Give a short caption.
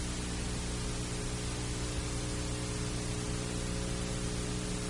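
Steady hiss with a low electrical hum: the recording's background noise, with no other sound.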